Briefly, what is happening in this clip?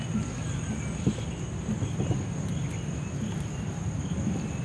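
Steady high-pitched trill of insects, with light rustling and small clicks from tomato plants being handled.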